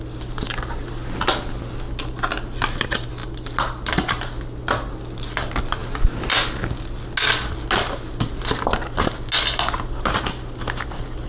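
Tarot cards being handled and shuffled: an irregular run of crisp clicks and snaps, the sharpest about 6.5 s in, over a steady low hum.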